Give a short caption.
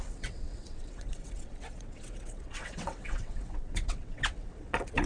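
Small bait fish on a sabiki rig splashing and flapping at the water's surface and dripping as they are wound up to the boat: a run of irregular small splashes and taps over a steady low rumble.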